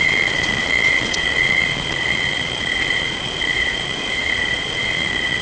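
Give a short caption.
Crickets chirping at dusk.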